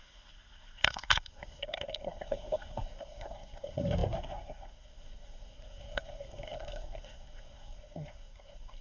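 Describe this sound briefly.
Muffled underwater sound picked up by a camera held below the surface: a low wash of water with gurgles that swell and fade, and scattered dull knocks.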